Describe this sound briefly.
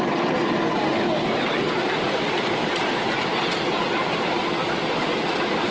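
Airliner cabin noise during the landing rollout: the steady rush of engines and airflow with the spoilers deployed, easing slightly as the aircraft slows.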